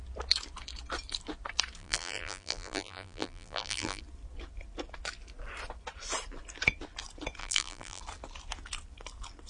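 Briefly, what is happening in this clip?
A person chewing and biting into cheese pizza, close-miked: a quick, irregular run of crunching bites and chewing clicks, over a steady low hum.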